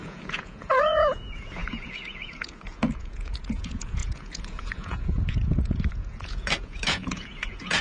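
Two cats chewing and smacking wet food from a metal bowl, a run of quick wet clicks. About half a second in, a short pitched animal call is heard, then a thin high wavering tone, and a low rumble rises in the second half.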